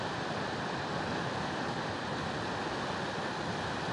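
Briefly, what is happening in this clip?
Steady rush of a fast, shallow mountain river running over stones.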